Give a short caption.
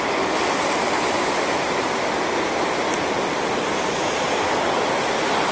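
Mountain stream rushing over rocks and small cascades into a pool, running high with winter water: a steady, even rush of water that does not change.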